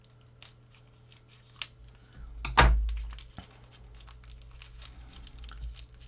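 A small plastic packet being torn and cut open with a folding knife: crinkling plastic and scattered clicks, with a loud thud about two and a half seconds in.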